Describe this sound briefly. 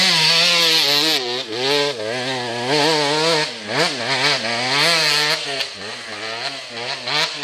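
Off-road motorcycle engine running under changing throttle, its pitch rising and falling continuously.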